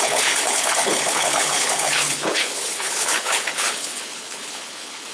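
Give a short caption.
Wood-Mizer LT15 sawmill head travelling along its track.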